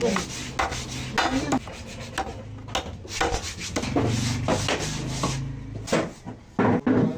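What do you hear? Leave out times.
Hand-sanding bare wood: rapid scraping strokes of sandpaper rubbed over a wooden box frame.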